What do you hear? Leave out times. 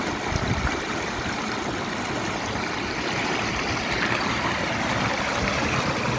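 Snowmelt water running over a small step in a stream: a steady splashing rush of water.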